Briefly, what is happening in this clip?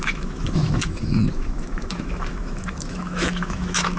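Wet biting, sucking and smacking as a man eats a juicy ripe mango straight from the skin, in many short clicky mouth noises, with a couple of brief hums of the voice in between.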